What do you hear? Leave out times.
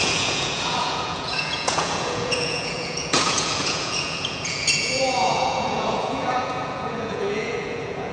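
Badminton racket strokes on a shuttlecock during a doubles game, sharp hits echoing in a large sports hall. There are a few scattered hits early on.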